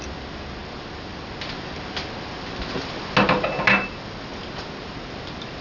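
Glass dishware being handled: a few faint clicks, then two sharp clinks about half a second apart midway, the second with a brief ringing tone.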